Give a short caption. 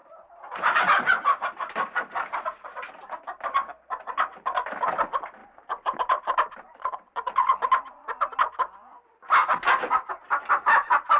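Chickens in a coop clucking and squawking in agitated bouts of rapid clucking.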